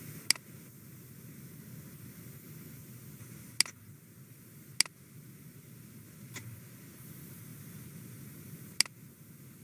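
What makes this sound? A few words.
computer keyboard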